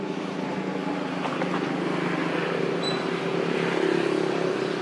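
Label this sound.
vehicle engine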